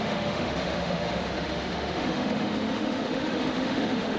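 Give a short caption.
Loader's engine running steadily as it carries and lowers a car.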